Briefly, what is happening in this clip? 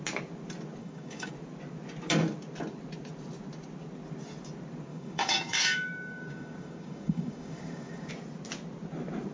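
Irregular small metal clicks and taps from handling and cleaning sheet-metal parts of a gas steam boiler's burner assembly.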